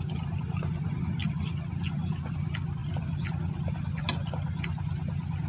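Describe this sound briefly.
Steady high-pitched insect chorus, one continuous shrill drone that does not change, with a few faint clicks of a spoon against a camping cooking pot.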